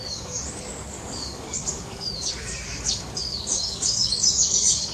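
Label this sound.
birds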